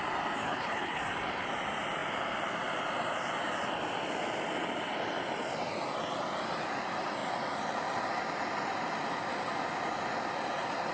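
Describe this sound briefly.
Push-button propane torch burning with a steady, even rush of flame, heating a titanium muzzle brake so that the metal colours.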